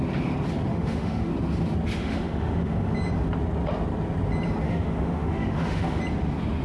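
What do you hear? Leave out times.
Schindler elevator car travelling downward: a steady low rumble and hum of the ride heard from inside the car, with occasional light clicks and knocks.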